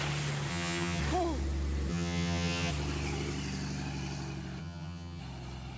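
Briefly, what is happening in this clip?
A vehicle engine running while driving, a steady low hum that grows gradually louder.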